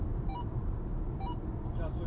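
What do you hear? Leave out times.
Steady road and wind noise heard inside a car's cabin while cruising at motorway speed, with a low tyre rumble the loudest part.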